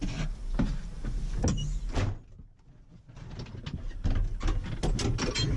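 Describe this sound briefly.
Massey Ferguson 6480 tractor's diesel engine heard from inside the cab.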